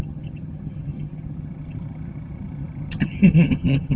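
A woman's wordless vocal reaction to a very tart, sour taste: a quick run of short pulsed vocal sounds about three seconds in. Before it, only the steady low hum of a car interior.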